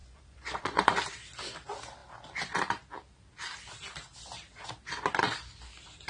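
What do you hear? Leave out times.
Pages of a thick glossy photobook being turned one after another.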